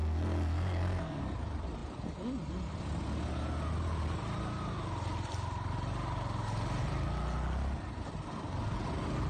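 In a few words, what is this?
wind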